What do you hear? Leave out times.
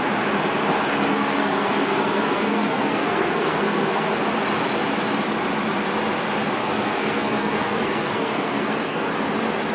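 Pair of ALCO-design WDM-3A diesel locomotives approaching under a steady engine rumble.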